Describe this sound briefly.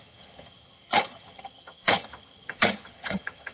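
Bamboo being worked by hand.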